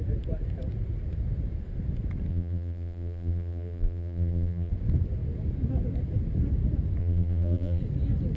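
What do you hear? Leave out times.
Wind rumble on a bicycle-mounted camera's microphone while riding, mixed with tyre noise on a wet road.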